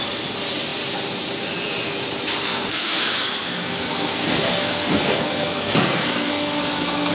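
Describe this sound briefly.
Servo-driven Sunbun SK 140T plastic injection molding machine cycling while molding 1-litre paint buckets. It makes a steady mechanical hum and hiss, with repeated louder bursts of hissing and a few sharp clunks.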